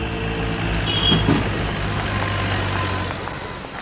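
Street traffic: engines of passing vehicles running, with a steady low engine hum that fades out about three seconds in.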